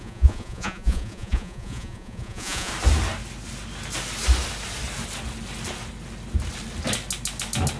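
Plastic bag rustling and crinkling as it is handled, with a few soft knocks near the start and a quick run of about a dozen crackles near the end.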